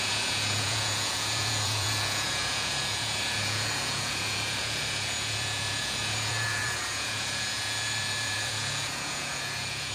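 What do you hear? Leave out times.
Electric rotary polisher with a wool pad buffing fresh clear coat on a painted steel panel, running steadily: an even motor whine over a low hum.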